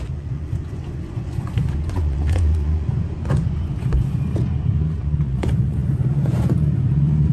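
A cardboard shipping box is being slit open and its flaps pulled back, with a few sharp cardboard clicks and crackles. Under it runs a low, steady rumble that grows louder near the end.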